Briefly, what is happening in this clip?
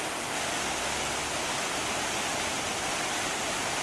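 Fountain jets running steadily: many vertical water columns and arching jets splashing back into the basin, a loud, even rush of water.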